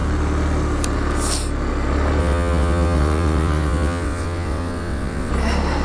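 Yamaha Kodiak 450 ATV engine running under throttle as it is ridden, the engine note swelling a couple of seconds in and dropping briefly near the end. Two short hissing rushes break in over it.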